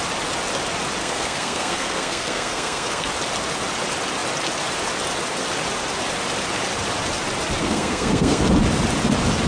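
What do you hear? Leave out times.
Steady rain, with low thunder rumbling in several rolls.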